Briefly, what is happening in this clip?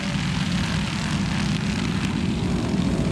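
A pack of racing mini bikes, their small engines buzzing together and revving up and down.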